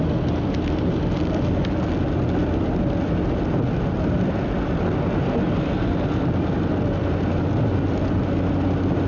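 Steady, loud mechanical drone with a constant low hum, unchanging throughout.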